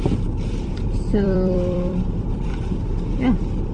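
Steady low rumble of a parked car's cabin.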